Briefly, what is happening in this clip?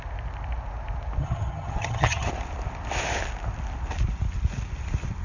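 Footsteps walking over scattered board debris and dry grass, irregular soft thumps and rustles.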